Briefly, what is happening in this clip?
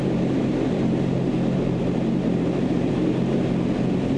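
Indoor vertical wind tunnel in full operation: a loud, steady rush of air from below with a constant low fan hum.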